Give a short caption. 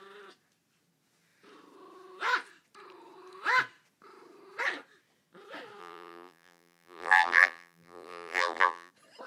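Yorkshire terrier growling and barking in play: runs of short, sharp barks and yaps broken by stretches of low growling. It is mock aggression, the dog wagging his tail as he plays.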